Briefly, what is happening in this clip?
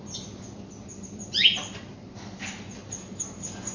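Caged canaries and small finches calling and singing.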